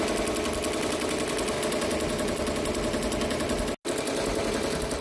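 Multi-needle embroidery machine stitching a design at speed: a rapid, even mechanical clatter of the needle bar, with a brief break about four seconds in.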